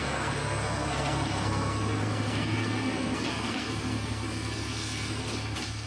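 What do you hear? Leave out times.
Stainless-steel diesel railcar train passing close by: a low diesel engine drone and the rush of wheels on rail, with scattered clicks.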